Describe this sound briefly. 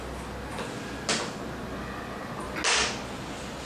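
Plastic bottle handling: a few light clicks and taps as a cooking-oil bottle's cap comes off and the bottle is tipped over another bottle's neck to pour.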